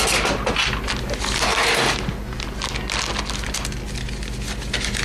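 Paper crinkling and rustling in irregular bursts of crackle, the loudest about one and a half seconds in, over a faint steady low hum.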